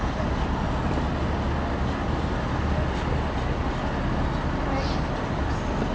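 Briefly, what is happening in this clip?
Steady low rumble of an idling SUV engine close by, with road traffic noise.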